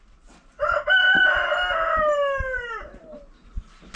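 A rooster crowing once: one call of about two seconds, held steady and then falling in pitch at the end.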